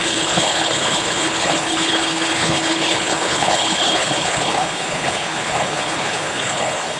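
Electric hand mixer running at a steady speed, its beaters whipping cream in a steel bowl; it starts abruptly, with a steady high whine over the motor noise. Near the end the whine starts to fall in pitch as the mixer slows.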